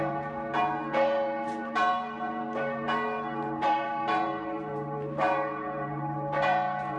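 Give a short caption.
Two church bells swung and rung together in a full peal (sammanringning). Their strokes fall in an uneven, overlapping pattern over a lasting hum.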